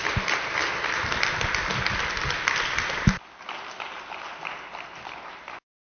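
Audience applauding. The clapping drops abruptly to a quieter level about three seconds in, then cuts off just before the end.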